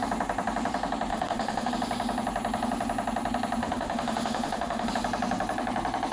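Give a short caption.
Whole-body vibration plate exercise machine running with a steady, fast buzzing rattle.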